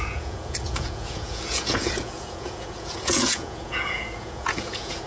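Cardboard shipping box being torn open by hand: a few light scrapes and rustles, then a short, loud rip about three seconds in as the cardboard tear strip is pulled.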